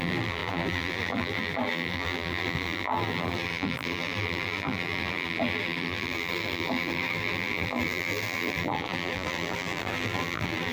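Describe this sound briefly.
Wooden spoon stirring chunks of sweet potato and vegetables in a frying pan.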